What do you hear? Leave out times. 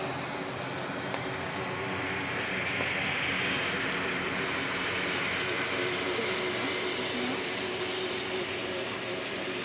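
A distant vehicle passing.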